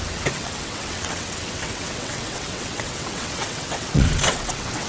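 Soft yeast dough spread with boiled condensed milk being rolled up into a log by hand: faint sticky crackling and light handling noises, with a soft knock about four seconds in.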